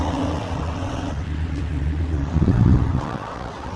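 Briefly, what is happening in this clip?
Outdoor road-vehicle noise.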